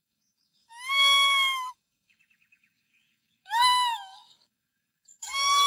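A small mammal's high, whining calls: the tail of one cry, then three drawn-out cries of under a second each, spaced about two seconds apart. Each holds one pitch that bends slightly at its ends.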